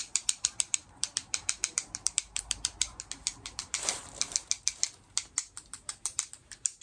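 Rapid crisp clicking, about six to eight clicks a second, from a small object worked between the fingertips close to the microphone.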